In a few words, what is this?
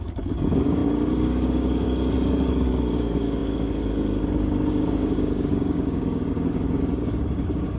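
outboard motor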